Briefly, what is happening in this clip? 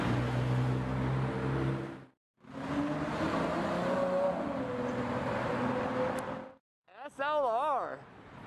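Sports cars driving past on a city street in three short clips, each with a steady low engine note over tyre and traffic noise, and each cutting off abruptly. One of the cars is a McLaren convertible.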